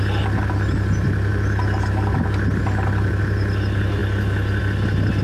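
A vehicle engine idling, a steady low hum, with a couple of faint soft knocks over it.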